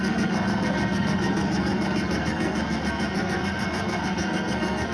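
Metal lathe running, its chuck spinning a rectangular workpiece while the cutting tool faces it: a steady mechanical hum with a fast, even pulsing.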